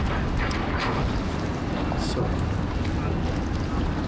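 Wind buffeting the microphone, a steady low rumble, with a few brief voice sounds over it.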